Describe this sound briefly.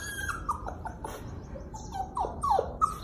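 Puppy whining and whimpering in bouts of short, high, wavering cries.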